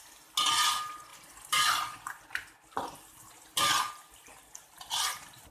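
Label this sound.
spatula and wok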